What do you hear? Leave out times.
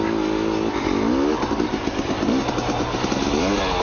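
KTM two-stroke dirt bike engines, heard close from the rider's own bike, revving up and down on a slow rocky trail ride.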